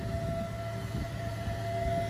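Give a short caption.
Diesel engine of a heavily loaded dump truck labouring up a climb.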